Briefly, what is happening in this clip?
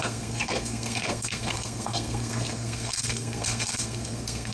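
A large dog eating dry kibble from a stainless steel bowl: irregular crunching and chewing, with clinks of kibble and muzzle against the metal bowl.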